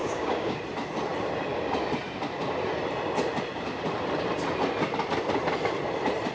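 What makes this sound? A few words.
passenger train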